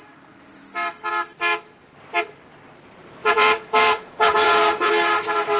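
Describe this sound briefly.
Car horn honking: a string of short toots.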